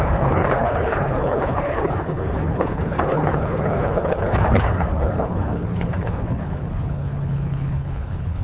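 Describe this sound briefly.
Battlefield artillery and mortar fire on a 1944 field recording.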